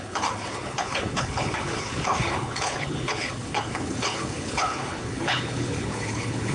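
Steel spatula-blades clanking and scraping on a flat iron griddle as katakat offal is chopped and stirred: irregular metallic clanks, about two or three a second, some with a short ring.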